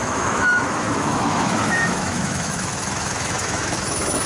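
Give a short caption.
Roadside traffic noise: vehicles running on the road.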